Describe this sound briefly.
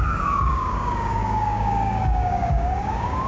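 Emergency vehicle siren in a slow wail.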